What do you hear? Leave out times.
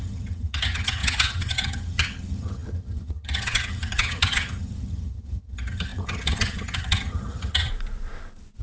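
Rapid typing on a computer keyboard, in several runs of keystrokes separated by short pauses.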